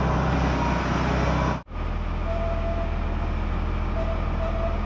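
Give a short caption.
Large forklift's engine running, its speed stepping up and down.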